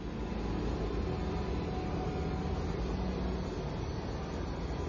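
Air-powered hand sander running steadily against an aluminium alloy wheel, sanding the repaired rim smooth in preparation for polishing.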